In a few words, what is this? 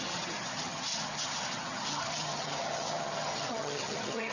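voice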